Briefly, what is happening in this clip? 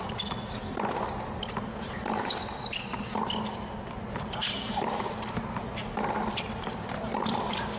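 A long tennis rally on a hard court.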